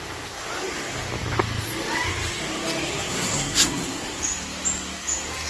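Garden background with short, high bird chirps, several in the second half, over a faint low hum, with a couple of light clicks.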